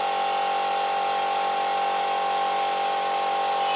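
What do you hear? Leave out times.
Steady machine hum: a constant mid-pitched whine with several fainter steady tones above it, holding an even level throughout.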